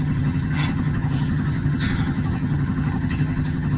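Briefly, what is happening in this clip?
A small engine idling steadily with a fast, even throb, with a few faint clicks and crackles over it.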